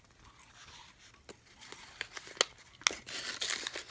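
Foil-lined plastic candy bag crinkling and crackling as it is handled. A few sharp crackles come from about one and a half seconds in, growing into a denser rustle near the end.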